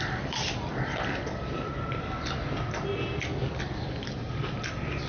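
A person biting into and chewing raw apple slices: a string of short, irregular crisp crunches, the loudest about half a second in.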